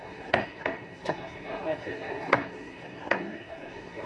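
Heavy butcher's cleaver chopping goat meat on a wooden chopping block, about seven sharp, unevenly spaced chops.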